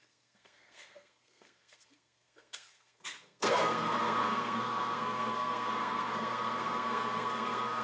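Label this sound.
lathe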